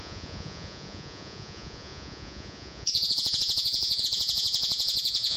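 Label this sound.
songbird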